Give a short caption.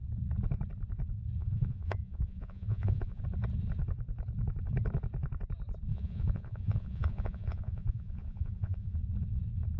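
Vehicle driving fast on a dirt road, heard from inside the cab: a steady low rumble of tyres and running gear, with frequent sharp knocks and rattles as it goes over the rough surface.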